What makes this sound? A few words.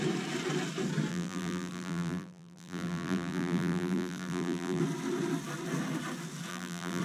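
garden hose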